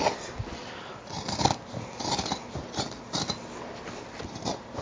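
Carpet shears cutting through a herringbone carpet runner along a marked line: a series of faint, irregular crunching snips.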